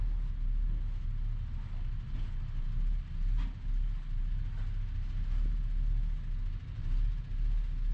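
Diesel semi-truck engine running at low revs as the truck slowly reverses its trailer, a steady low rumble.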